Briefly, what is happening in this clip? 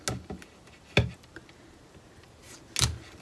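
Cardstock pieces and a roll of thin tape being handled: a handful of separate short rustles and taps.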